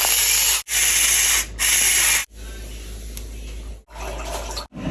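Salt or pepper grinder grinding seasoning, a gritty hissing rasp in three short bursts within the first two and a half seconds, each cut off sharply; much quieter after that.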